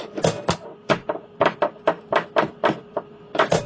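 A run of about a dozen sharp, irregularly spaced clicks and taps, roughly three a second, over a faint steady hum.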